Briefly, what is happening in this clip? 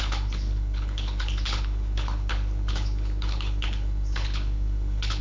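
Typing on a computer keyboard: irregular, quick key clicks as a line of code is typed, over a steady low electrical hum.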